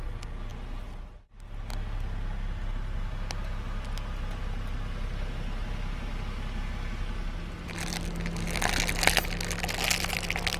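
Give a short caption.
A car tyre rolling slowly over rows of objects on concrete and crushing them.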